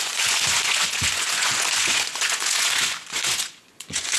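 Small plastic bags of diamond-painting drills crinkling as they are handled and pulled apart, with a brief lull about four seconds in.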